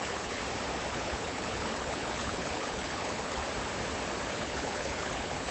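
Steady, even rushing noise with no breaks or distinct events.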